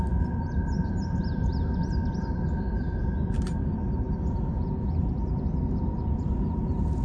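Steady low rumble of an approaching Norfolk Southern freight train, with a steady high whine, and birds chirping over it; a brief click about three and a half seconds in.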